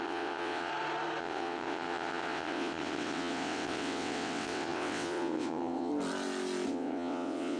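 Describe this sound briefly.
Race car engine accelerating hard up a hill-climb course, its pitch climbing and dropping back at each gear change as the car passes.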